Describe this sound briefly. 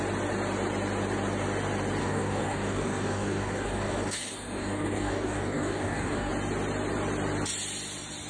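Pallagrosi sawing machine running, a steady machine hum of electric motors with several low tones.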